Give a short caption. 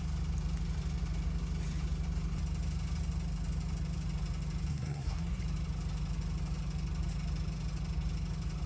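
Diesel train engine running steadily: a constant low rumble with faint steady higher tones above it.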